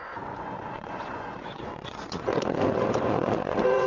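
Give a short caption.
A car collision picked up by a dashcam microphone.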